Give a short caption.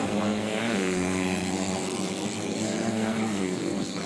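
Racing motorcycle engines on a dirt track, revving hard, their pitch rising and falling several times as riders accelerate and shift, over a steady engine drone.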